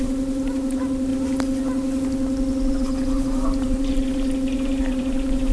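Newport Vessels NK-180S 24V brushless electric kayak motor running at a steady trolling speed: a constant low hum with one higher overtone, over a low rumble.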